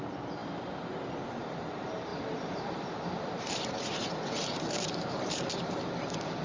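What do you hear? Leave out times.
Model train running along its track: a steady rolling hiss.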